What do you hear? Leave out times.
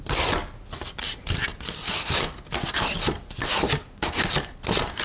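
Sheet of card stock rustling and crackling in irregular strokes as it is handled, rubbed and bent to soften the paper into a curved shape.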